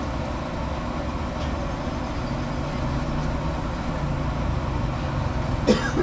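A 400cc four-wheeler's engine running steadily in the yard, its low hum growing a little louder about two seconds in.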